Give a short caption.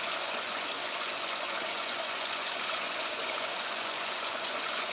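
Steady rush of running water from a garden water feature, even and unbroken.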